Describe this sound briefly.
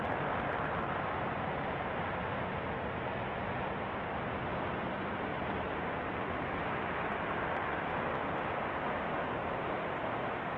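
SpaceX Merlin 1D Vacuum rocket engine in a sustained hotfire: a loud, steady, dense rushing noise that grows slightly quieter over the span.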